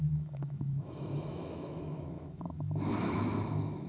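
A woman's breathing picked up close on a clip-on wireless mic while she holds a seated forward fold: two audible breaths, the second louder about three seconds in, over a steady low hum.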